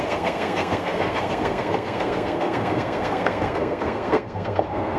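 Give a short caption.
Narrow gauge railway train running along the track: a steady rumble with occasional sharp clicks from the wheels.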